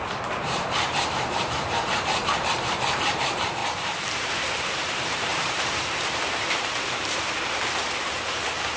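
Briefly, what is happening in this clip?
Rough hand file rasping back and forth in quick, regular strokes across the stainless steel pins and lanyard tube set in a curly birch knife handle, filing them down toward flush.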